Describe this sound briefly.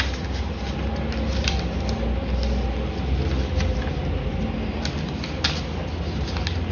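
Origami paper rustling and crinkling as it is folded and creased by hand, with scattered short crackles and taps on the table. A steady low rumble runs underneath.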